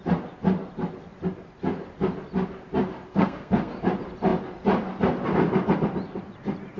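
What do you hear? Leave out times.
Steam locomotive chuffing.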